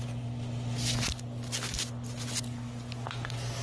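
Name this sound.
knocks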